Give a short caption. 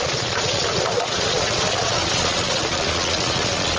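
Food frying in hot oil, a steady sizzle.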